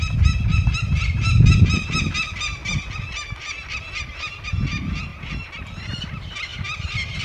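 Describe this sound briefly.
Peregrine falcons giving their harsh alarm call, a fast, evenly repeated kak-kak-kak, in defence of the nest ledge against the climber.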